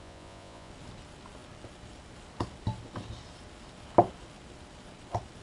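A carving knife cutting small chips from a wooden figure: about half a dozen short, crisp snicks of the blade in the wood, the sharpest a little over three and a half seconds in, in a quiet room.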